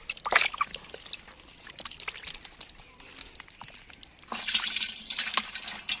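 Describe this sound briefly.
Wet mud and water sloshing and dripping as handfuls of mud are worked and a metal bowl of mud is tipped into a metal pot.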